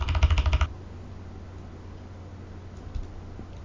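Computer keyboard typing: a quick run of keystrokes for just under a second, then a few faint single key or mouse clicks.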